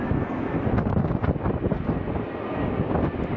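Boeing 747's four jet engines at high thrust as the jet climbs away, a deep uneven rumble with wind buffeting the microphone.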